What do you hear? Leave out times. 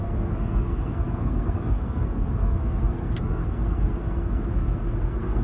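Steady low rumble of a vehicle's engine and road noise heard from inside the cabin.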